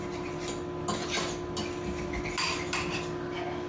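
A fork stirring in a bowl of soy milk and cornstarch, clinking against the bowl's sides several times at irregular intervals as it breaks up the cornstarch clumps. The loudest clink comes a little past the middle.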